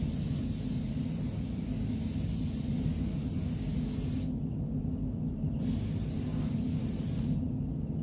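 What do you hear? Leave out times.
Compressed-air paint spray gun hissing in trigger pulls.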